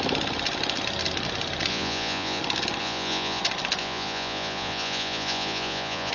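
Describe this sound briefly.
Small hand-made steel-and-brass live steam outboard engine running on steam from a small alcohol-fired boiler, with a rapid, steady beat of its cylinder and works.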